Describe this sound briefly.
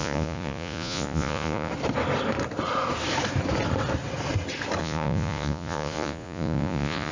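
Plastic underbelly panel of a fifth-wheel trailer being pulled down by hand, a run of irregular cracks and snaps as it flexes and bends.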